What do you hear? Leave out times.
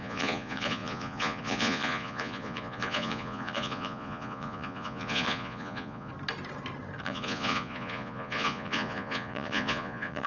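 Marbles rolling through a plastic building-block marble run: a continuous rolling rumble along the tracks and funnels, broken by frequent irregular clicks and knocks as the balls drop and strike the plastic pieces.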